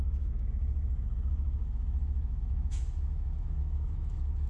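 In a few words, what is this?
truck engine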